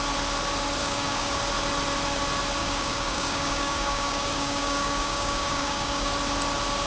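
Fan from an old OCZ computer power supply, run on 12 V as a solder fume extractor, drawing air steadily: an even rush of air with a steady hum under it.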